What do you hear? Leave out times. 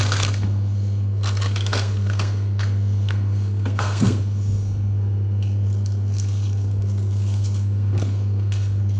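A steady low hum, the loudest sound, with plastic packaging crinkling and small clicks and rustles as goods are handled.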